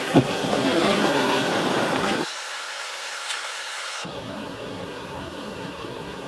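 A sealed can of peaches, heated over a propane burner, bursts with a sharp bang about half a second in, followed by about two seconds of loud rushing noise that cuts off abruptly. A quieter, steady rushing noise follows.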